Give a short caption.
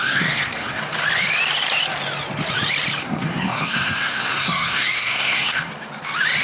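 Electric motor of a radio-controlled toy buggy whining, its pitch gliding up and down again and again as the car speeds up and slows.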